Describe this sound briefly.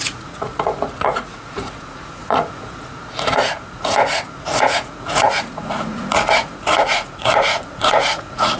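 Kitchen knife chopping a red bell pepper on a wooden cutting board.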